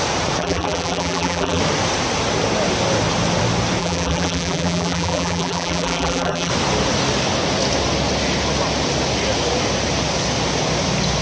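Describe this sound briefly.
Floodwater of a swollen river rushing fast, a steady, even rush of water with no breaks.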